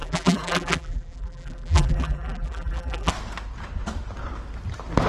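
Irregular sharp clicks and knocks: several close together in the first second, then single ones about two, three and five seconds in.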